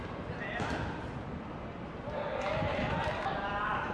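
A football kicked with a sharp thud about a second in, amid players' shouts on the pitch.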